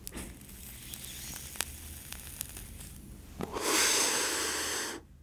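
Crackling static with scattered sharp clicks, swelling about three and a half seconds in into a louder rush of hiss that cuts off suddenly.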